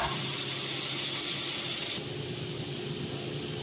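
Steady motor hum from a CNC double-head aluminium cutting saw, with a high hiss that stops abruptly about two seconds in and a short blip just after the start.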